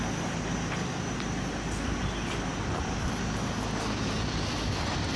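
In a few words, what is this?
vehicle engine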